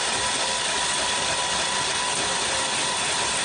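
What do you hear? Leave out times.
Small engine of a quarter-scale working model Nuffield 10/60 tractor running steadily, driving the working mechanism of a quarter-scale Massey 701 baler.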